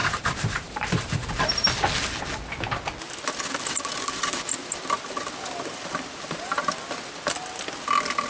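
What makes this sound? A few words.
sanding sponge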